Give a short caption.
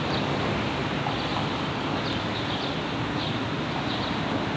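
Double-stack intermodal freight cars rolling steadily over an elevated railway bridge, making a constant rumble and rushing noise. Short, high bird chirps come and go on top of it.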